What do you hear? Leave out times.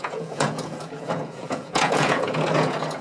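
Gretzky rod-hockey table game in play: rapid clacking and rattling of the steel player rods and plastic players, coming in several flurries.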